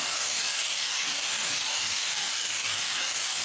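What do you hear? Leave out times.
Boneless chicken pieces sizzling in hot oil on a tawa griddle: a loud, steady frying hiss.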